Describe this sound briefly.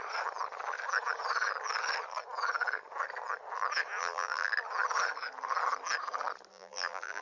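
A dense chorus of many frogs croaking close up, their rapid pulsed calls overlapping without a break.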